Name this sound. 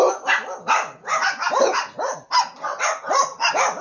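dog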